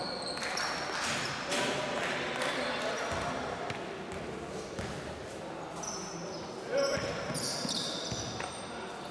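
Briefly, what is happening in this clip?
Basketball being dribbled and bouncing on a hardwood court, with short high-pitched squeaks of sneakers on the floor and indistinct players' voices, all in a reverberant gym.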